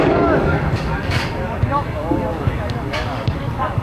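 Players' shouts and calls carrying across a soccer field, starting with a louder burst of voice and noise, and a single sharp thump about three and a half seconds in, such as a ball being kicked.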